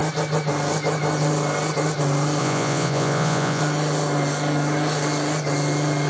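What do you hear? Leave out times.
Pulling tractor's diesel engine running at steady high revs under full load as it drags a weight-transfer sled down the track.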